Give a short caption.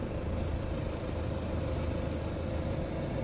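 The 2016 Jaguar F-Pace's 2.0-litre four-cylinder turbodiesel running steadily at an even engine speed, with a low hum.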